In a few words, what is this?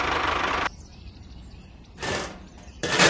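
electric motor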